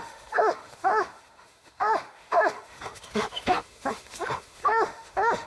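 Coonhounds barking treed at the foot of a tree, short barks coming about two a second, each rising and falling in pitch: the hounds have a raccoon up the tree.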